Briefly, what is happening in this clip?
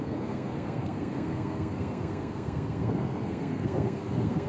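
Road traffic on a busy city street: buses and cars running past, with a steady engine hum.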